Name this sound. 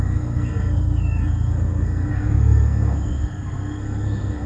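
bird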